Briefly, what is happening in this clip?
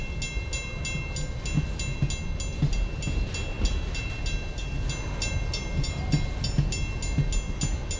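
Freight train of tank cars rolling past with a steady low wheel rumble and clatter, while a grade-crossing bell rings in rapid, even strokes.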